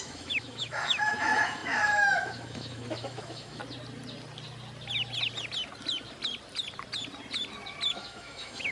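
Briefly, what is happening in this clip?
Ducklings peeping: many short, high-pitched peeps in quick succession.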